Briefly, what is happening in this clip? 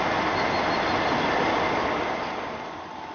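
Electric passenger trains running past at a distance.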